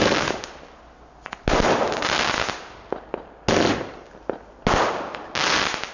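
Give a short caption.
Consumer aerial firework cake firing.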